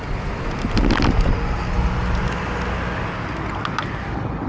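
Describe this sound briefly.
Urban street ambience heard on the move.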